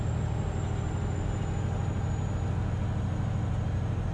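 Steady low drone of a Freightliner Classic XL semi truck's diesel engine with road noise, heard inside the cab while cruising on the highway.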